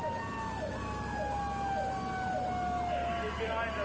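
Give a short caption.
Federal Q mechanical siren of a fire rescue truck, heard from inside the cab.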